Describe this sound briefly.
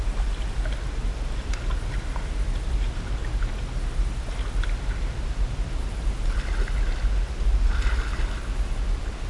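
Canoe paddle strokes.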